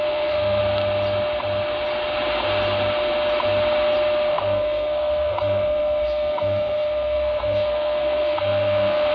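WWV time signal on 15 MHz shortwave, heard through a Tecsun H-501X receiver's speaker. A steady tone carries a short tick once a second, with low pulses of differing lengths of the time code underneath, all over a bed of shortwave static hiss.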